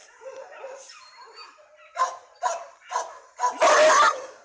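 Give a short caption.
A dog barking and yipping repeatedly in short, sharp bursts.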